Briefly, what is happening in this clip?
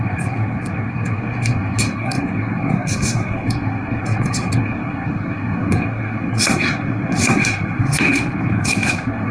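Kitchen knife slicing and dicing a tomato on a wooden cutting board.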